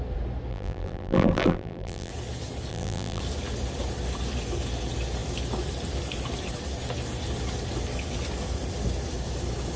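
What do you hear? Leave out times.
A single loud knock.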